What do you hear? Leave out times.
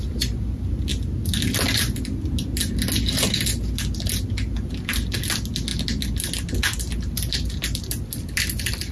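A candy-bar wrapper being torn and crinkled open by hand: faint, irregular crackling and tearing.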